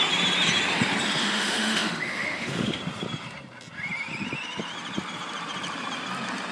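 Electric drive motors and gearbox of a Power Wheels ride-on converted to a tracked snowmobile, whining as it drives through snow. The high whine wavers, and in the second half it rises in pitch as the machine speeds up.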